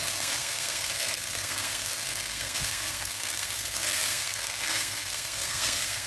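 Food sizzling in a frying pan while a spatula stirs crisp straw potatoes into sautéed fish, onion and garlic, the strokes adding a scraping rustle over a steady hiss.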